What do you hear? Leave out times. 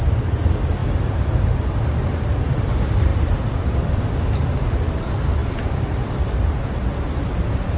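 Steady low rumble and hiss of a large concrete railway-station concourse, with no distinct events standing out.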